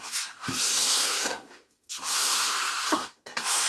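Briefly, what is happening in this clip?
Hands rubbing and smoothing a diamond painting canvas on a table.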